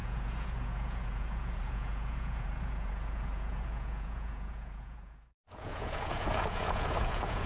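Camper van's engine idling steadily, heard from inside the cab, fading out about five and a half seconds in. After a brief silent gap comes the crackling rumble of the van driving on a gravel road.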